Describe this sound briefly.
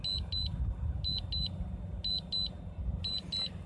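Drone remote controller beeping its return-to-home alert.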